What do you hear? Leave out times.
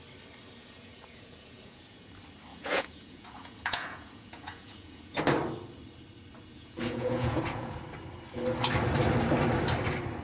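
Handling of a Roper clothes dryer's metal door: a couple of light clicks.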